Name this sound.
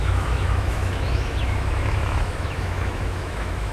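birds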